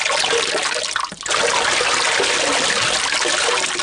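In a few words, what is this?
water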